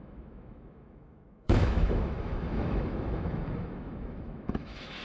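Aerial firework shells bursting: a fading rumble, then one sharp, heavy bang a little under one and a half seconds in with a long rolling echo. Near the end a smaller double crack, followed by a high hiss.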